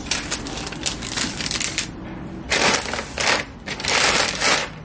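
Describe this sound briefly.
A plastic carrier bag and the paper bakery bag inside it crinkling and rustling as they are handled, in about five separate bursts.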